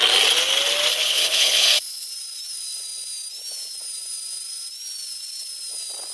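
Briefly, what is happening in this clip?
Electric right-angle grinder cleaning up an aluminum casting.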